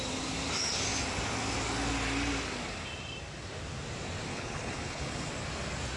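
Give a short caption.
City street traffic.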